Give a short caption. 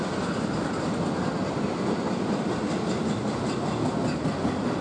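A Class 66 diesel locomotive passes, hauling a long freight of loaded steel coil wagons.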